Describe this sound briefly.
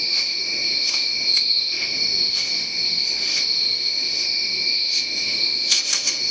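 Crickets chirring steadily in a night chorus.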